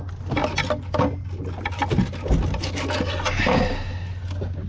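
Fillet knife cutting a sardine into a plug bait on a plastic cutting board, taking off the head and tail: irregular chops, taps and scrapes of the blade against the board, over a steady low hum.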